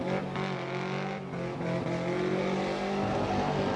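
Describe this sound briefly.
A car doing a burnout: its engine held at high revs while the rear wheels spin in clouds of tyre smoke.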